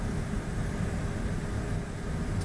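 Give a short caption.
Steady engine and airflow drone of a Gulfstream IV business jet, heard from inside the cabin on its landing approach.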